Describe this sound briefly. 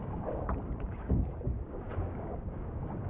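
Storm waves sloshing and slapping against a boat's hull, heard muffled from inside the cabin as a steady wash broken by frequent short splashes.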